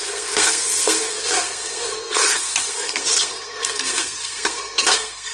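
Chopped onions, tomatoes and green chillies sizzling in oil in an aluminium pressure cooker as they are sautéed soft, with a spatula stirring and scraping and knocking sharply against the pot's base and sides several times.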